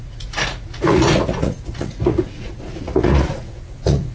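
Pliers clicking against the metal injector retaining clips and the fuel rail knocking on a wooden bench as the clips are worked off: a series of separate clicks and knocks, the loudest about three seconds in.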